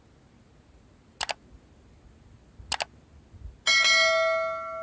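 Two faint double clicks, then one metallic strike that rings like a small bell, several tones sounding together and dying away over about a second and a half.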